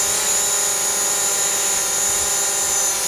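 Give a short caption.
DJI Mavic Pro quadcopter drone hovering close by, its propellers giving a steady whine of several tones that wavers slightly in pitch now and then as the drone holds position.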